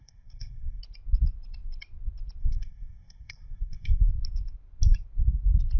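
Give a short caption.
Computer keyboard keys clicking as a line of letters is typed one key at a time: an irregular run of sharp taps, some in quick clusters, over dull low thumps that are the loudest sounds.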